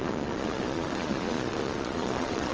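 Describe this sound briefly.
Fast river current rushing over rocks close by: a steady, even rush of water.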